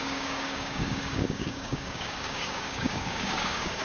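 Wind rushing over the microphone and the road noise of a 1958 Schwinn Mark IV Jaguar bicycle coasting downhill on city pavement, with a few low thumps about a second in and again near three seconds. A steady low hum stops about three seconds in.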